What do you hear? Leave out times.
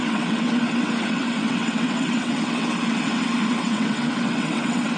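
Helicopter running steadily on the ground, a loud constant drone of engine and rotor with no change in pitch.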